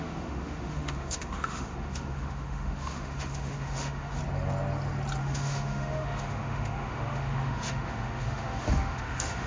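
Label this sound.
car engine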